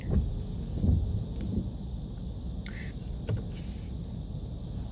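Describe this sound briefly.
Low steady rumble heard from inside a car's cabin in an automatic car wash bay.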